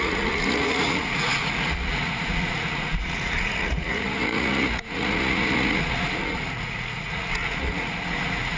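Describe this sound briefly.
Motocross bike engine, heard on board, revving up and down over and over as the bike races round a dirt track, with a few sharp knocks.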